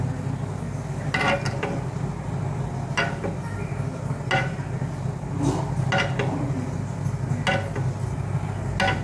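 Metal spoon clinking lightly against a nonstick frying pan as it scoops and pours hot sugar syrup over skewered grapes, about nine separate taps at uneven intervals, over a steady low hum.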